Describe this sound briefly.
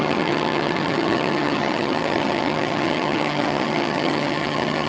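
Tractor-driven Penta 4020-SD vertical-auger feed mixer wagon running, the tractor engine and the mixer's auger drive making a loud, steady mechanical noise.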